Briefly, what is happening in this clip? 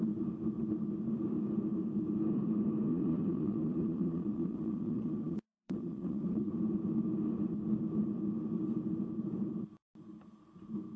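A loud, steady, low droning hum with a fainter higher tone over it. It cuts out completely for brief moments several times.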